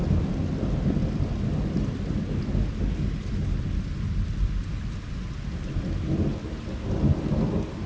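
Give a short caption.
Thunder rumbling over steady rainfall, heard through a window: a long low roll that builds as it begins.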